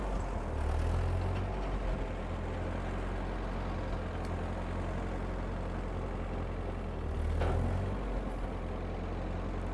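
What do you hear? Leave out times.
1948 Ford 8N tractor's four-cylinder engine running steadily while it drives a Woods Dixie Cutter M5 rotary brush cutter through brush.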